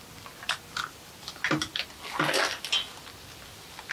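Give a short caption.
Scattered light clicks, taps and short rattles of parts being handled as the intake manifold of a BMW M50B25 engine is worked loose.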